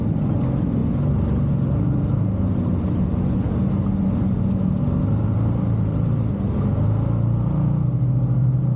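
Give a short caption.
A vehicle's engine running steadily at low revs for the whole stretch, its pitch drifting slightly up and down.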